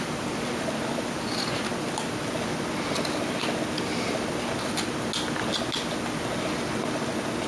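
Carving knife cutting into a small wooden figure by hand: faint cuts with a handful of short, sharp clicks as the blade bites and chips break off, most of them bunched together in the second half, over a steady low hum.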